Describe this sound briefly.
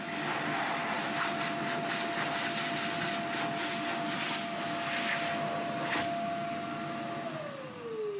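Airstream Vitesse hand dryer running: a steady motor whine over the rush of air.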